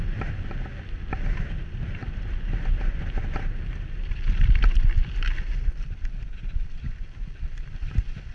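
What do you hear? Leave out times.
Specialized Enduro mountain bike descending at speed: wind buffeting the action-camera microphone, tyres rumbling on wet tarmac and grass, and the bike rattling, with sharper knocks over rough stretches.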